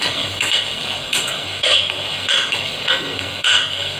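Metal spoon scraping and tapping against a stainless steel pot while stirring a masala paste that sizzles as it fries in oil, with a stroke roughly twice a second.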